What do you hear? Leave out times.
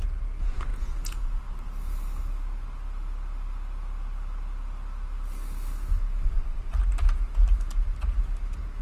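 Typing on a computer keyboard.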